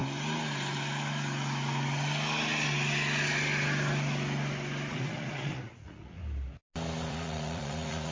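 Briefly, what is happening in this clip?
Diesel pickup truck engines running at high revs under load across several short cuts, with wheel spin; the longest stretch is one engine holding high revs.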